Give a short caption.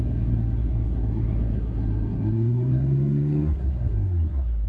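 Nissan Skyline R33 GT-R's twin-turbo straight-six (RB26DETT) idling.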